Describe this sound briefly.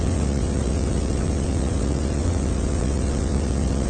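Steady low hum made of several even tones under a light hiss, unchanging throughout.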